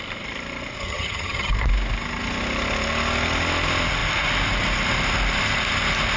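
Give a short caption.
Dual-sport motorcycle engine running as the bike rides a dirt road, heard from a helmet camera with wind and road noise.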